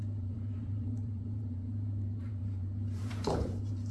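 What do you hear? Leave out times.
A steady low hum runs throughout.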